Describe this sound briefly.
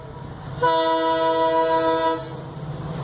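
WDP3A diesel locomotive's multi-tone horn.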